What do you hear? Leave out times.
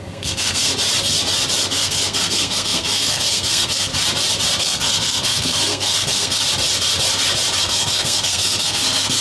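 Hand and fingers rubbing soft pastel into the gritty surface of pastel mat paper, blending the colours.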